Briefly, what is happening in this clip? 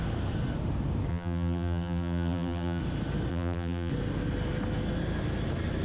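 Motorcycle engines running, a steady rumble with wind buffeting the microphone.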